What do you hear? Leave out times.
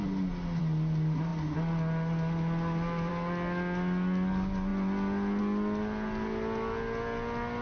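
Eco-class race car engine pulling hard under acceleration.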